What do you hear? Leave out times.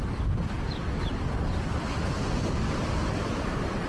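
Wind buffeting the microphone with a low rumble, over the wash of surf on a sandy beach.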